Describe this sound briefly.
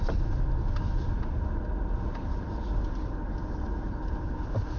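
Car creeping forward at low speed, heard from inside the cabin: a steady low engine and road rumble.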